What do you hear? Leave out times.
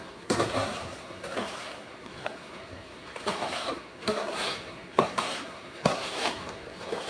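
Metal potato masher pounding biscuits in a stainless steel bowl.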